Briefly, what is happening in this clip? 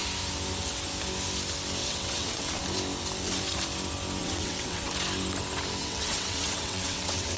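Liquid fertiliser hissing steadily from a sprayer lance while the sprayer's small engine runs at an even pitch underneath. Scattered light clicks and brushing from cane leaves against the lance.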